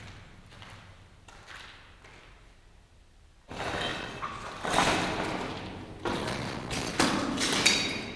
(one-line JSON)
{"title": "ruin of german ammunition factory in Ludwikowice Klodzkie, Poland", "date": "2009-10-17 11:11:00", "description": "inside a bunker, jamming with the materials on the ground", "latitude": "50.63", "longitude": "16.49", "altitude": "526", "timezone": "Europe/Berlin"}